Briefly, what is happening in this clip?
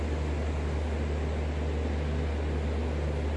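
Diesel engine of a passenger train standing at the platform, idling as a steady loud low hum with a regular throb pulsing over it.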